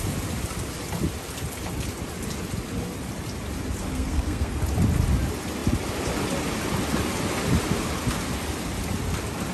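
Hurricane wind gusting through trees and driving rain, with irregular low gusts blasting the microphone.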